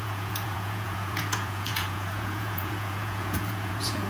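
Laptop keyboard keystrokes: a few irregular taps as values are typed into a form, over a steady low hum.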